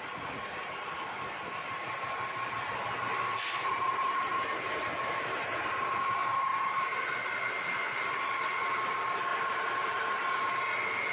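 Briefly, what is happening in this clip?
Concrete batching plant running while batching concrete.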